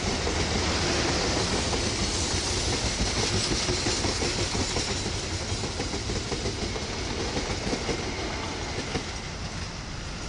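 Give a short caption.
Passenger train coaches rolling past at speed, wheels clattering rhythmically over the rail joints.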